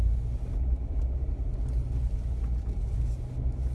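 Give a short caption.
Jeep Wrangler Rubicon driving on a rough dirt trail.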